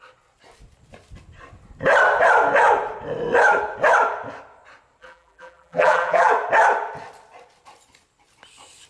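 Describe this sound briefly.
Young red-nose pit bull barking at an iguana in repeated volleys of several quick barks, about ten volleys with short pauses between them: territorial barking at an intruder.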